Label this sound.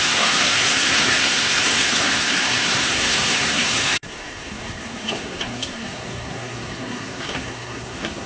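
frying chicken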